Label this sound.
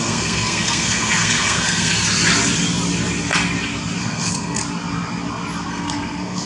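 ambient noise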